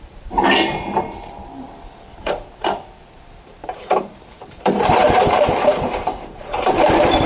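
Briggs & Stratton engine on a wood chipper being pull-started with its recoil starter: a couple of sharp clicks, then two cranking pulls, about five and seven seconds in, each a rapid mechanical chugging lasting about a second.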